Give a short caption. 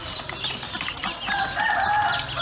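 A group of Pekin ducklings peeping continuously, many quick high-pitched calls overlapping, while they peck at grain.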